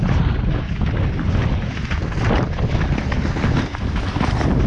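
Wind buffeting the microphone of a camera riding on a cantering horse, a continuous low rumble, with the Irish Draught's hoofbeats thudding on soft, wet turf.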